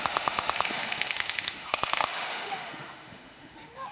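Machine guns firing blanks in rapid continuous bursts, about ten rounds a second, breaking off a little before two seconds in; a few last shots follow, then the sound dies away.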